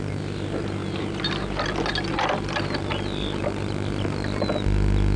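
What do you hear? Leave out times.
Dry hay rustling and crackling in a few short bursts as someone moves in a haystack, with a couple of faint short chirps.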